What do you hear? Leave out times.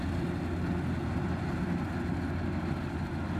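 Kubota DC-105X rice combine harvester running as it cuts rice.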